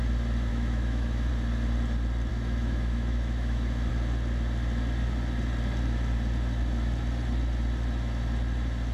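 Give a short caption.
Cessna TU-206D's turbocharged six-cylinder engine and propeller running steadily in flight, a loud, even drone that holds the same pitch throughout.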